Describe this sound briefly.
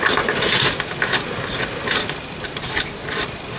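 Irregular clinks, taps and scrapes of small steel parts being handled, as an Allen key turns the socket-head screws that fasten a spindle housing to its steel bracket.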